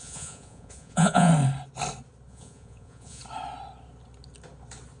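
A man burps once, loudly, a little over a second in, the pitch sliding down as it goes.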